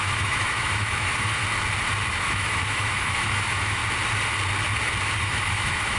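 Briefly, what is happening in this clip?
Steady road noise of a car driving.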